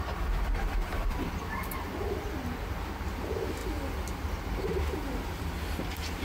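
Pigeon cooing near a nest with a hatching egg: a few short, low coos spaced over several seconds. A low rumble about half a second in is the loudest sound.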